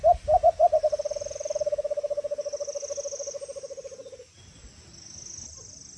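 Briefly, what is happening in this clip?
Decoy dove (alimukon) calling from its trap cage: about six loud coos.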